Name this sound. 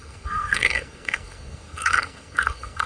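crab shell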